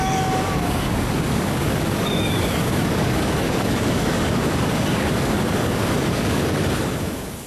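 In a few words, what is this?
ocean surf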